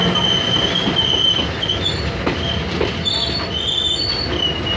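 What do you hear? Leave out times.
Passenger train passing close by on the adjacent track.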